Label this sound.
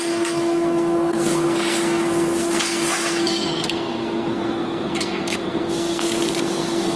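arc welder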